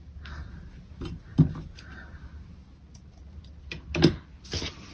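Hand-sewing: a faint rustle and soft hiss of a needle and thread drawn through layered cotton and wadding, with light clicks and two sharp knocks, about one and a half seconds in and about four seconds in.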